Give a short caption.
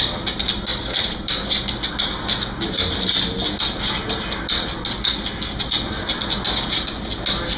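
A small dog's claws clicking and scrabbling on a hardwood floor in quick, irregular bunches of taps as it wiggles and shuffles its itchy rear.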